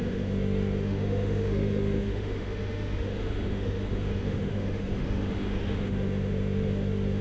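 Honda Vario scooter's single-cylinder engine running at a steady cruising speed, its note holding an almost constant pitch.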